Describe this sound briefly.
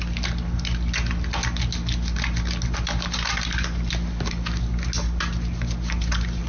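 Hands working a wet cocoa butter bar soap into a lather.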